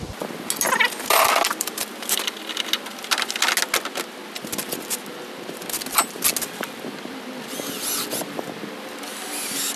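Scattered clicks and knocks of hand tools and small parts being handled at a tractor's dash, with a louder clatter about a second in.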